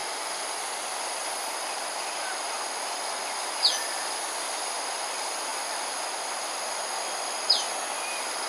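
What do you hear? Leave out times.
Outdoor ambience of a steady background hum under a steady high insect drone.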